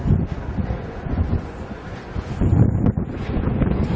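Wind buffeting the camcorder microphone: an uneven low rumble that rises and falls in gusts, loudest a little before three seconds in.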